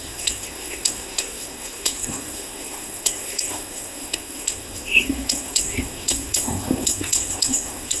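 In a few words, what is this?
clicks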